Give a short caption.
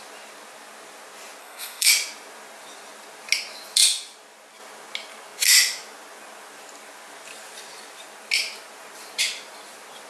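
Kansept Naska titanium-handled folding knife being flipped open and closed by hand: a series of sharp metallic clicks at irregular intervals as the blade snaps open into lock and shuts.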